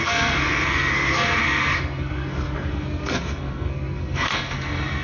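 Hydraulic pump unit powering a rebar coupler press, running with a steady drone and a higher whine that drops out about two seconds in. Two sharp metallic clicks follow, the second louder.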